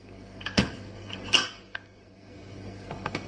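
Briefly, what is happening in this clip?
Kitchen clatter while making a mug of instant coffee.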